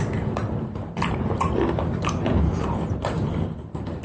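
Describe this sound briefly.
Close-up chewing and crunching of goat curry and rice eaten by hand, including bits of crunchy goat bone. Many short, irregular clicks and crunches throughout.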